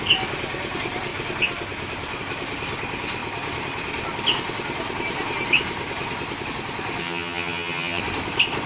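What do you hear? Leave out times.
An engine running steadily.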